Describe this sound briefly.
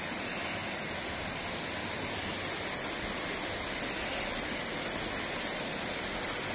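Small waterfall and rocky stream, water rushing steadily over boulders.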